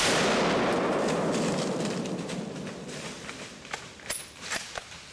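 A single .270 rifle shot fired at a whitetail buck, very loud and sudden, with its echo rolling and dying away through the woods over the next two or three seconds. A few sharp snaps and clicks follow near the end.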